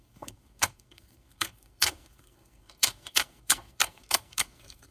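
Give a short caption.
Clear glitter slime being pressed and squeezed by hand, giving a run of sharp pops and clicks in clusters as trapped air bursts out.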